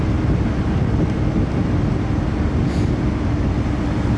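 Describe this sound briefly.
Steady low rumble of a car ferry's engines and machinery heard from on board.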